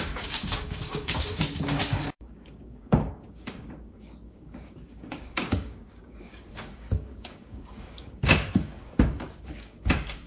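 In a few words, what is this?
animal footsteps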